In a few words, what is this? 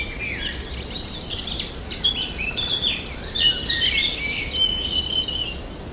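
bird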